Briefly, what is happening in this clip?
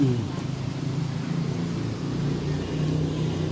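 A steady low engine hum runs throughout.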